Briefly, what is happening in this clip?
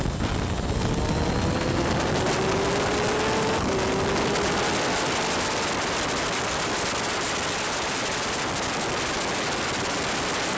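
A superkart's 250cc two-stroke engine accelerating hard up through the gears, its pitch climbing and dropping back at each upshift.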